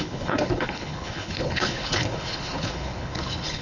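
Handling gear in an inflatable dinghy while a cast net is gathered up: two sharp knocks, the louder about half a second in and another near two seconds, with a few lighter clicks between.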